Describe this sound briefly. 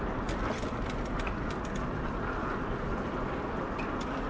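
Steady rush of wind and fat tyres rolling on pavement during a fat-tire e-bike ride.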